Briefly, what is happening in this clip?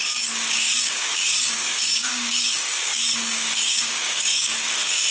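Angle grinder grinding the steel of an old sawmill blade: a continuous hissing grind of disc on metal.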